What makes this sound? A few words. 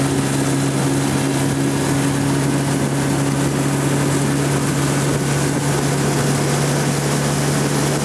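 boat engine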